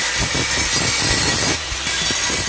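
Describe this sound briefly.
Handheld electric angle grinder with an abrasive disc grinding rust off a rusty shovel blade: a harsh grinding hiss over a steady motor whine.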